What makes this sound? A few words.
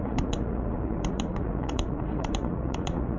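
computer clicks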